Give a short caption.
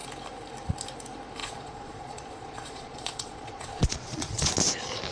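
Slime being pressed and poked by hands, with faint squishing and crackling over a steady faint hum.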